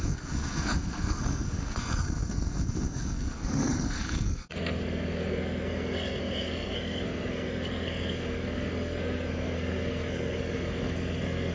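Longboard wheels rumbling on asphalt at downhill speed, with wind buffeting the helmet camera's microphone. About four and a half seconds in this cuts off suddenly to a steady car engine hum heard from inside the cabin.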